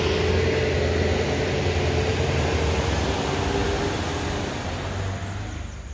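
Engines of vehicles on a steep uphill road: a diesel box truck running steadily together with a passing car, the sound dying away near the end.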